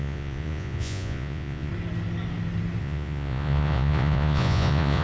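Heavy truck engine running steadily with a low hum, getting louder about four seconds in.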